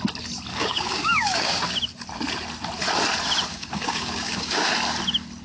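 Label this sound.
water splash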